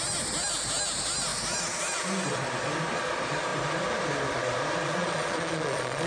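Fiber laser marking machine running a deep-marking job: the scan head buzzes in a repeating, warbling pattern of tones over a steady hiss.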